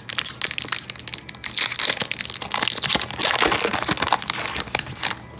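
Foil wrapper of an Upper Deck hockey card pack being torn open and crinkled by hand: a dense run of sharp crackles that stops shortly before the end.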